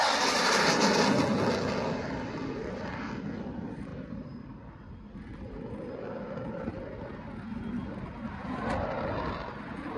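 Military jet flying low past: a loud roar whose pitch falls as it goes by, easing to a lower rumble, which swells again near the end.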